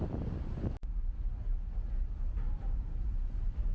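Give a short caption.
Wind buffeting the microphone on a ferry's open deck over the deep, steady rumble of the ship.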